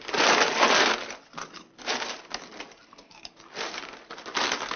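Paper rustling and crinkling in several separate bursts as a packet is handled.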